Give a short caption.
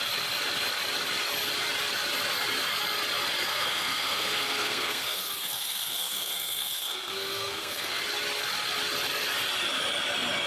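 GRAND angle grinder fitted with a toothed wood-cutting saw blade and used as a pivoting chop saw, running at speed and cutting through a small wooden block.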